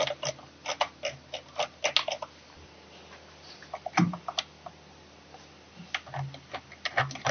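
Irregular runs of light clicks and ticks from a table saw blade-lifting mechanism as its horizontal crank rod is turned by hand, the white plastic bevel gears meshing and the steel rods and brackets knocking lightly in their mounts.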